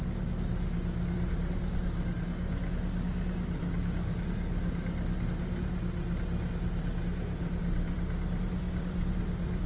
Zhongxing Rd., Fangliao Township - Late night street
Night outside the convenience store, Late night street, Traffic sound, Truck unloading, Truck unloading
Pingtung County, Taiwan, March 2018